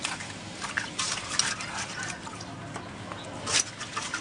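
Hands swishing and rubbing lettuce and green onions in a metal basin of water: irregular small splashes and drips, with one louder splash about four seconds in.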